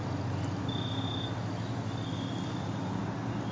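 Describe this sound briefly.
A cricket chirping slowly and faintly.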